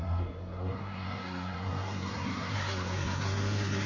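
Motorcycle engine running steadily while the rider holds a wheelie, getting louder over the last couple of seconds as the bike comes toward the microphone.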